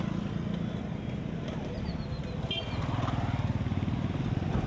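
Motorcycle engine running as it rides past close by.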